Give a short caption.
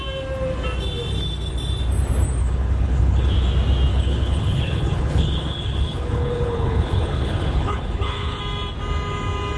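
Urban road traffic over a steady low rumble, with vehicle horns tooting again and again in short bursts.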